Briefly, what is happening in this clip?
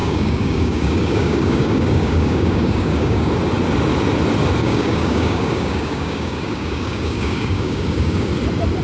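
Sea waves breaking and washing up a sandy beach: a steady rushing noise that swells and eases with each wave.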